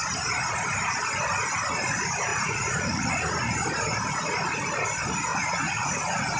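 Heavy rain falling on a roof and pouring off its edge: a steady, dense hiss.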